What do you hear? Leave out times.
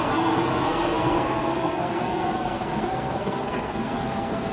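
Police helicopter running overhead, its sound slowly swelling and fading in sweeps, over the low running of vehicle engines on the street with a few short revs.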